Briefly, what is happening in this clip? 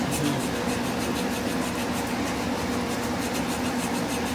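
Hands massaging a bare foot, skin rubbing with soft scratchy strokes over a steady low hum.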